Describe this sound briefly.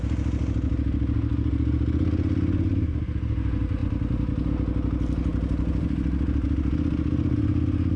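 KTM 990 Adventure S's V-twin engine running as the bike is ridden, its pitch rising and falling with the throttle, with a few short knocks and clatter.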